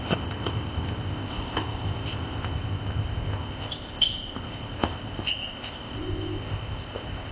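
Tennis ball being struck by rackets and bouncing on a hard court during a rally: a handful of sharp hits, the loudest about four seconds in, two of them followed by a short high squeak, over a steady low rumble.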